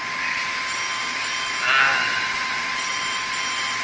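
Steady hiss and high whine of running equipment in a pump room, with one short pitched squeak about one and a half seconds in.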